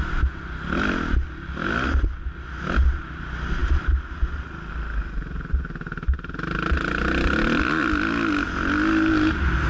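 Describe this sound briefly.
Suzuki motocross bike engine ridden on a dirt track, revving up and down through the gears with its pitch rising in several long pulls.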